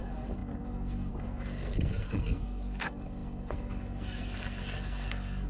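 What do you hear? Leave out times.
A boat's engine idling with a steady hum, under wind and water hiss that swells and fades, with scattered sharp clicks and knocks.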